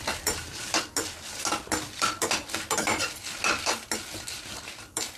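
A metal spoon scraping and clinking against a metal kadai as dried red chillies and curry leaves are stirred and roasted, in quick, irregular strokes, about three a second.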